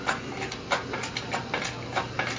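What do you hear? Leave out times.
Hydraulic engine hoist being pumped by its handle to lift an engine.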